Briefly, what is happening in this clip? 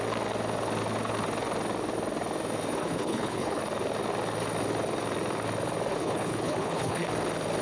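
Rescue helicopter landing.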